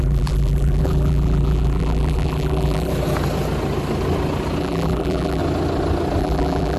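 Car engine running steadily close by, a low even hum. Its note changes about two seconds in, and it drops away suddenly near the end.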